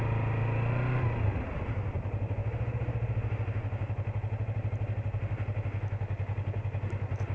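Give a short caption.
Yamaha MT-03 motorcycle engine running at low speed while the bike is ridden slowly.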